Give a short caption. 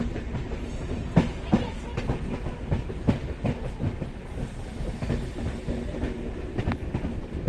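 Passenger train coach running along the track, heard from beside the open side of the coach: a steady rumble of wheels on rail with irregular sharp clacks and knocks.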